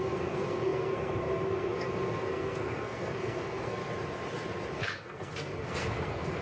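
R188 subway car running with a steady hum and whine as it slows to a stop, then, about four and a half seconds in, a sharp clunk and rush as the side doors slide open.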